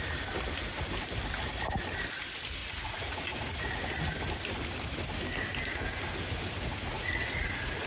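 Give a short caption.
Insect chorus of crickets trilling, a steady high pulsing trill.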